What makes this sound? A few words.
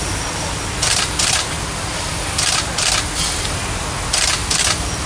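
clicks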